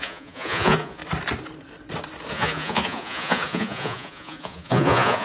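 Cardboard box being handled: scattered rustling and light knocks, with a louder rustle starting abruptly about four and a half seconds in.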